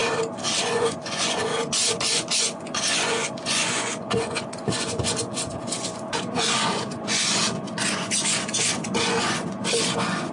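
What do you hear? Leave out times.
A hand squeegee and a plastic card rubbing in repeated strokes over frosted privacy film on window glass, smoothing the film flat and pressing it into the frame edges.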